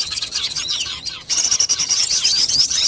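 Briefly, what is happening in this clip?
Bird-lure recording of small birds calling in a dense, noisy chatter, combined with Eurasian tree sparrows squabbling.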